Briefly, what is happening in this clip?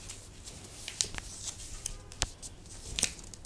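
Paper being folded and creased by hand: irregular rustling and crinkling with small sharp crackles throughout.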